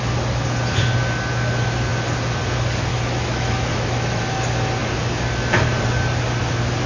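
A steady low hum over a constant hiss, with a faint high-pitched tone through the middle and a single click about five and a half seconds in.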